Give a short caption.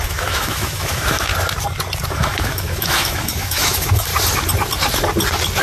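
Goat kids crowding around teat feeding buckets: faint, scattered small clicks and rustling.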